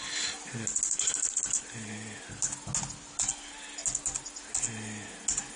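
Keystrokes on a computer keyboard as a password is typed: a quick run of about a dozen key presses about half a second in, then single, spaced-out key presses.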